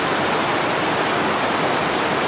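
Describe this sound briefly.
Gentle rain falling steadily: an even hiss with scattered individual drop ticks.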